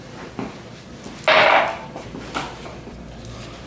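A sweat-drenched shirt being wrung out over a drinking glass: one short burst of squeezed, wet fabric noise about one and a half seconds in, with a few faint taps around it.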